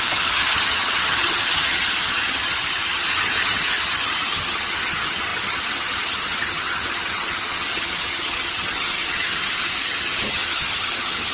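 Marinated chicken thigh pieces sizzling on the oiled, hot plate of an electric indoor grill set to 300: a steady hiss that swells briefly about three seconds in and then slowly eases.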